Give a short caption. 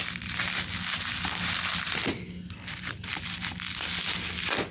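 Plastic bubble wrap being cut and torn with a knife blade and crinkled by hand, in several stretches with short pauses, with a few sharp clicks along the way.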